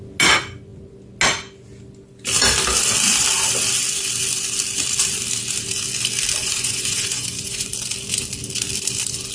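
A ladle clinks twice sharply against the dishes. Then a steady hiss sets in, with light scraping and clinking, as gravy is spooned over a pot roast on a platter.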